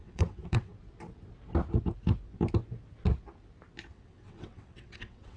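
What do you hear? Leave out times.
The metal keyless chuck of a Bosch GSB 18V-EC drill clicking and knocking as it is handled and turned by hand.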